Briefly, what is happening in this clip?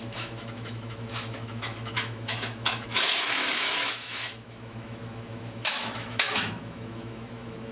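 Metal hand tools clanking and scraping on an ATV engine as its exhaust is taken apart.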